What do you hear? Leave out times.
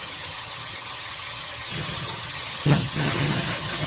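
Curry paste sizzling in hot oil in a metal kadhai.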